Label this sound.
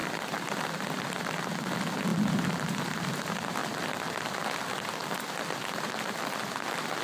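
rain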